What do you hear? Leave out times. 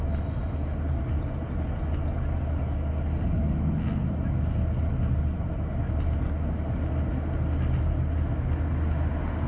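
Steady low rumble and hum of riding along a paved path, heard from a camera on the moving rider, with scattered small clicks from bumps in the pavement.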